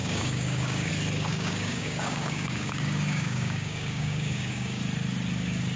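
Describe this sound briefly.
A steady low engine-like hum runs in the background.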